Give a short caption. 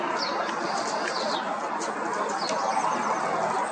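Small birds chirping repeatedly in quick short calls over a steady background rush.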